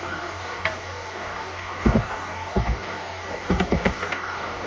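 A few separate computer keyboard keystrokes, the first about two seconds in and a short cluster near the end, over a steady low hum.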